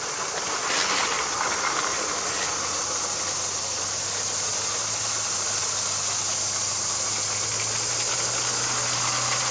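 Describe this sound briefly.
G-scale model cog locomotive and coach running on rack-and-pinion track.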